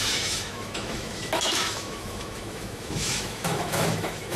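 Kitchen clatter of pans and metal utensils: a few sharp knocks and clinks, the loudest about one and a half seconds in and near the end, with short scraping sounds between them.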